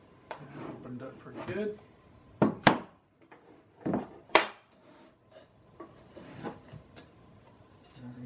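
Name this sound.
chisel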